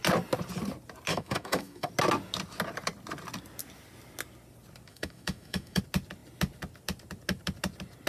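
Light plastic clicks and knocks as a clear stamp and die cut are handled in a stamp-positioning tool. From about five seconds in comes a steady run of quick light taps, about four a second, typical of a mini ink cube being dabbed onto a clear stamp to ink it.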